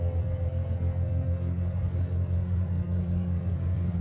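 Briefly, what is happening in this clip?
Oval-racing car's engine heard on board.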